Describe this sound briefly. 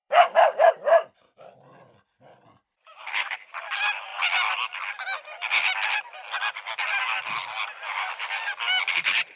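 A run of different animal calls from a compilation.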